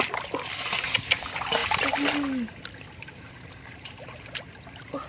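Shallow muddy water splashing and sloshing around a metal basin of live catfish as hands and feet move through it. It is busiest for the first two and a half seconds, then drops to a few small splashes.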